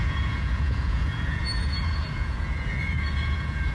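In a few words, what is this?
freight train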